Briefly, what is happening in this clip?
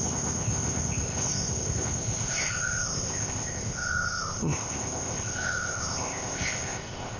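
Steady high-pitched insect drone.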